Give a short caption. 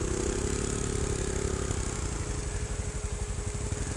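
Single-cylinder trials motorcycle engines running at low revs.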